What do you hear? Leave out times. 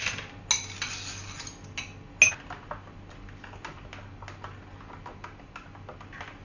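Electric juicer motor running steadily, its pitch sagging briefly as a carrot is pushed down the chute.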